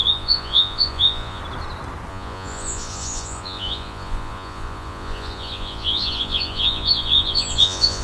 Verne Hill Rd, Portland, Dorset - Verne Hill Rd, Portland
28 April, ~10:00